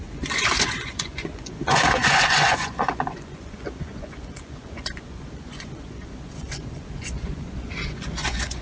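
Paper burger wrapper crinkling in two bursts, about half a second in and again around two and a half seconds in, with faint chewing and small rustles in between and near the end.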